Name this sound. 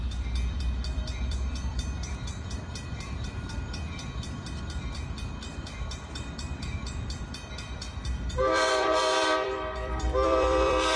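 train horn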